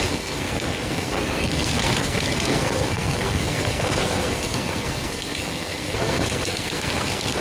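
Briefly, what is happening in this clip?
Mountain bike ridden over rough trail in strong wind.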